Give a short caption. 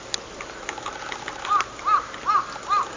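Japanese pygmy woodpecker tapping on a tree trunk in short, irregular runs of light knocks.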